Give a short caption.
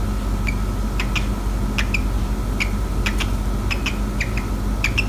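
A cockatiel making many faint, short chirps at an irregular pace, which the owner takes for a female's mating call, over a steady low hum.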